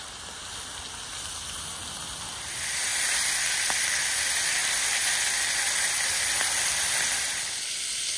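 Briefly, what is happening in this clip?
Sausage, shrimp and vegetable skewers sizzling in a hot cast-iron grill pan.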